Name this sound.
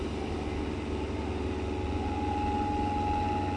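tractor engine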